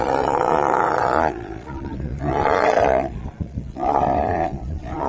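Dromedary camel calling loudly during mating: one long call of almost two seconds, then three shorter ones.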